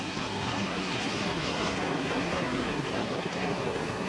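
A diesel-hauled track and overhead-wire inspection train passing close by, with the locomotive's engine running and the wheels rolling over the rails in a steady, loud rumble.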